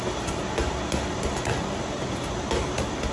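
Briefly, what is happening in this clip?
Plastic toy football tapped by hand and knocking on a tiled floor: irregular light knocks and taps.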